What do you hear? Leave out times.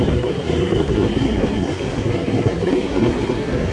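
Former JR 205-series KRL electric train rolling past at close range, with steady wheel-on-rail rumble, rhythmic clickety-clack and a faint motor whine.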